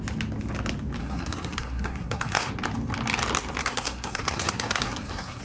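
Plastic packaging bag being opened and handled by hand, crinkling and rustling with many small sharp crackles.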